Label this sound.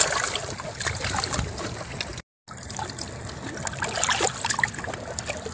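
waves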